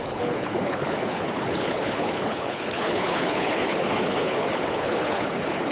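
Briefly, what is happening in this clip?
Sea swell washing and surging around a kayak.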